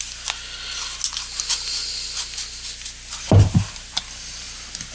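An ignition coil being handled and fitted into its metal mounting clamp: faint scattered clicks and scrapes, with one louder knock about three and a half seconds in.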